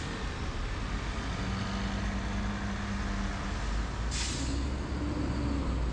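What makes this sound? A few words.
road traffic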